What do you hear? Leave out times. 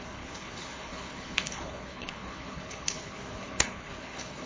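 Scattered sharp metallic clicks and taps, about eight in all, as an L-key works the speed-sensor screw at the front wheel hub of a BMW R 1200 RS motorcycle.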